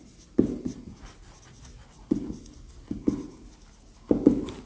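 Writing by hand: a run of sharp taps and strokes of a writing tool on a surface, about six of them spaced unevenly, some in quick pairs.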